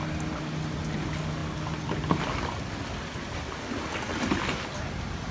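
Speedboat running on open sea, heard as a constant rushing wash of water. A steady low engine hum sounds at first and cuts off with a click a little over two seconds in.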